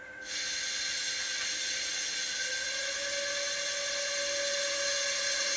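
Sound module of a model electric locomotive at a standstill, switching on suddenly under half a second in: a steady hiss of blowers with a hum under it, the hum rising a little in pitch about two and a half seconds in.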